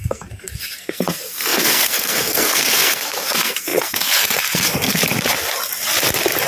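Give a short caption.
Dry leaves and twigs rustling and crackling as undergrowth is pushed through and handled, with many small irregular snaps.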